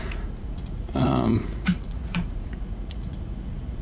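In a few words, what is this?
computer clicks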